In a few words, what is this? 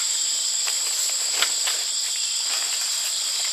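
insects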